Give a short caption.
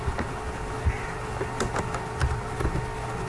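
A few scattered clicks from a computer keyboard and mouse, over a steady low hum.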